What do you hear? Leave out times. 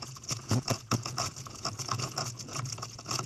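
Kayak paddling at sea: water splashing and slapping against the plastic hull and paddle blades, a dense steady crackle of spray and small waves.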